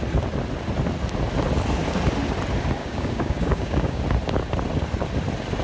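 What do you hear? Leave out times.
Diesel locomotive engines running under power, heard close from the open window of the coach behind, with wind buffeting the microphone. First it is a DRS Class 37's English Electric 12-cylinder diesel; later the sound changes to a DRS Class 68's Caterpillar V16 diesel.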